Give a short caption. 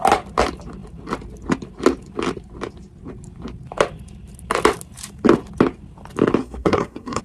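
Close-miked crunching and chewing as a person bites through dry blocks of pressed white edible chalk. Runs of rapid, sharp crunches come with short pauses between bites.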